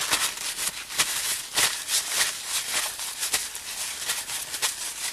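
Paper tissue rustling and rubbing in irregular short scrapes as neon paste is wiped off fingers.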